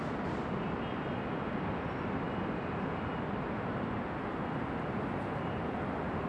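Steady, dense freeway traffic: a continuous wash of tyre and engine noise from many passing vehicles.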